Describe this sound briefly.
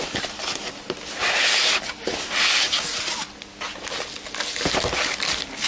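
Packaging being handled by hand as a laptop box is unpacked: scattered clicks and knocks.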